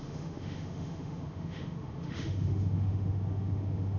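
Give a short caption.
MAN NG313 articulated bus's horizontal six-cylinder MAN D2866 turbo diesel idling while the bus stands still.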